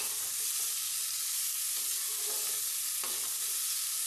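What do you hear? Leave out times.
Sliced potatoes, carrots and green chillies sizzling steadily as they fry in masala in a kadai, while a steel spatula stirs them with repeated scrapes against the pan.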